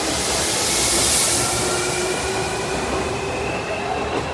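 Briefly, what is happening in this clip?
Fukuoka City Subway 305 series train pulling out of an underground station, its traction motors whining in a slowly rising pitch as it gathers speed.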